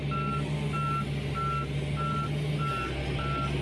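Excavator's diesel engine running steadily under a digging load, with its warning alarm beeping evenly about every 0.6 seconds.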